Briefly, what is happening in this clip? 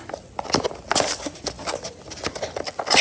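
Cardboard box and clear plastic blister packaging of a 1:64-scale diecast car crinkling and crackling as it is opened by hand, with scattered small clicks.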